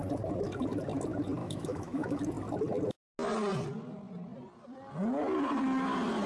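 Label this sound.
lion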